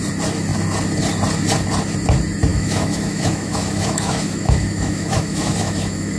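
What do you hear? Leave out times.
A ball of soft dough rolled and pressed by hand on a bamboo chopping board: faint rubbing with a few soft knocks against the wood.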